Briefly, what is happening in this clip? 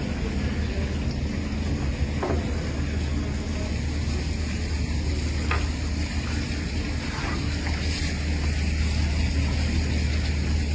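Water sloshing and fizzing in a plastic tub as a hand net scoops and lifts a live monkfish, over a steady low hum.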